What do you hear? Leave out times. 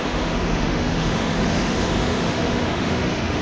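Swollen, muddy river in flood rushing over rocks: a steady, unbroken rush of water.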